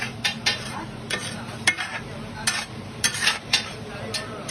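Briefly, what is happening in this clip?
Tava pulao masala sizzling on a large flat iron tava, with frequent irregular sharp clicks and scrapes of metal utensils on the griddle over a steady low hum.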